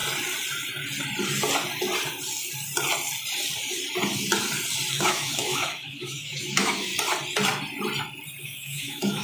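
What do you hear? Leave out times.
Sliced chayote, tomato and onion sizzling in a nonstick frying pan, with a steady hiss, while a metal spoon stirs them, clicking and scraping against the pan at irregular moments.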